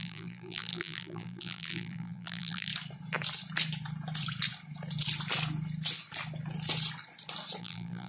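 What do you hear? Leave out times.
Footsteps squelching and crackling over wet, muddy leaf litter at a walking pace, over a low hum that swells and fades.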